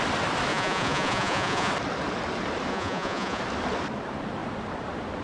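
Steady rushing of Aber Falls and the rocky mountain stream tumbling over boulders below it. The level drops abruptly about one and a half seconds in and again about three and a half seconds in.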